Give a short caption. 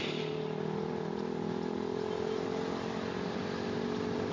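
A machine running steadily with an even, pitched hum.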